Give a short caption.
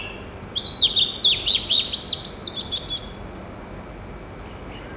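Oriental magpie-robin singing.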